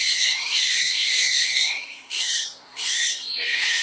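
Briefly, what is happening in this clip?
A flock of sun conures screeching: shrill, harsh calls that overlap almost without a break.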